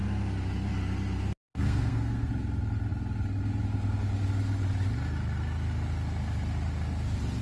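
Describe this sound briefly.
ATV engine running under way, its pitch rising and falling as the throttle is opened and eased off.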